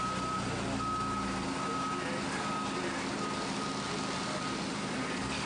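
Vehicle reversing alarm beeping about once a second over a low engine hum. The hum stops about one and a half seconds in, and the beeps fade out around four and a half seconds in.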